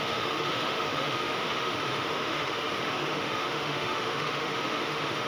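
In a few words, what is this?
embroidery machine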